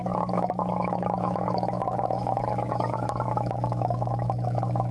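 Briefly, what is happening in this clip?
Aquarium water heard through a submerged waterproof camera's microphone: a steady low hum with gurgling water.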